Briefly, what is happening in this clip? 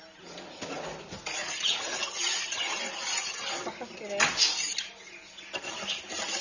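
A metal spoon stirring water in an enamel pot, clinking and scraping against the sides.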